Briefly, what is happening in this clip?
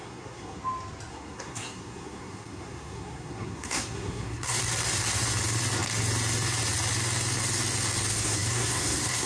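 Gasless flux-cored MIG welder (Kobe MIG-272K) welding thin box-section steel at a current turned down low. A couple of clicks come first.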